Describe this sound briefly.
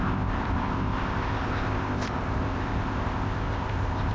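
Road traffic passing close by: car engines and tyre noise.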